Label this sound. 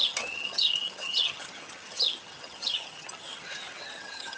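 bird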